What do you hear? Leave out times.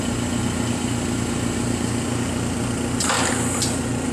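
Steady hum of running mask-aligner lab equipment, with a low steady tone and a high hiss.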